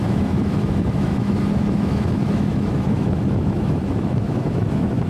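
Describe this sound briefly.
Motorcycle engine running at a steady cruise.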